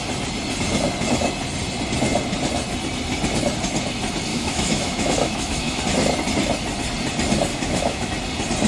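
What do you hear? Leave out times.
A JR Freight EF210 electric locomotive and its long train of container wagons passing close by, the wheels clattering in a steady rhythm over the rail joints.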